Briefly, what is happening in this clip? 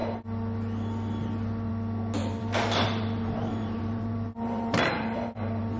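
Robot assembly cell at work.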